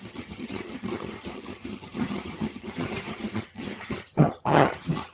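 Paint roller rolling wallpaper paste over a strip of wallpaper, a continuous rough swishing. Near the end come three short, loud, low-pitched sounds.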